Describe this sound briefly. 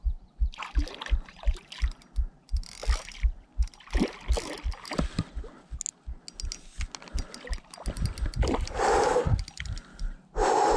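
Spinning reel cranked during a lure retrieve.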